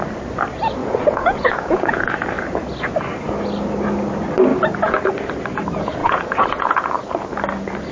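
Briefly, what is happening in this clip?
Border collie puppies playing and wrestling, making short high squeaks, yips and little growls, with a couple of sharp knocks.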